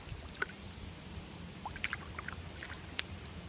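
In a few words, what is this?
water drips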